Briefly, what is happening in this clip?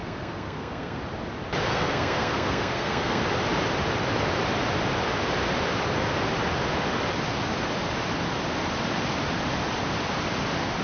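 Whitewater rapids of a large river rushing steadily.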